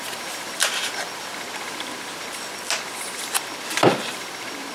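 Handling sounds as stretch tape is pulled and wrapped tightly around a glued wooden rifle stock to clamp its cracks: three short sharp clicks spread over a few seconds, the last one a duller knock.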